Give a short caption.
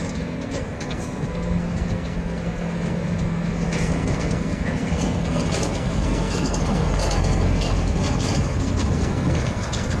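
Old Mercedes-Benz diesel truck engines running as the trucks manoeuvre and move along the road, a steady diesel hum throughout.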